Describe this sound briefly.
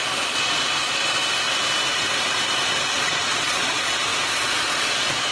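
Electric hand mixer running steadily, its twin wire beaters whipping a milky cookie batter in a plastic bowl.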